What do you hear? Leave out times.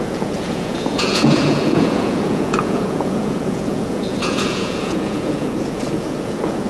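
Background noise of a large, echoing church hall, with a few scattered knocks and clinks.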